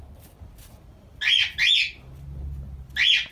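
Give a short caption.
A 17-day-old white dove squab giving short, high-pitched squeaky peeps. About twenty of them are spread through the stretch, many coming in quick pairs.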